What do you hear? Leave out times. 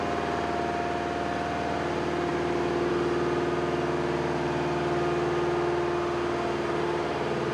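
MHU-83 munitions lift truck's engine idling steadily.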